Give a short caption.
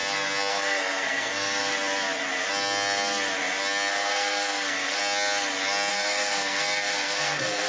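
An electric hair clipper running with a steady buzz whose pitch wavers slightly.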